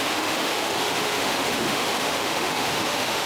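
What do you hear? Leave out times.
Steady outdoor background hiss.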